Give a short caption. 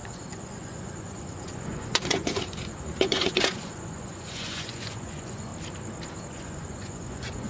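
Night insects trilling in one steady, high-pitched tone throughout, over a low steady rumble.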